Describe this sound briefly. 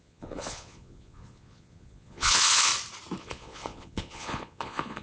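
Slime ingredients being added to a glass baking dish.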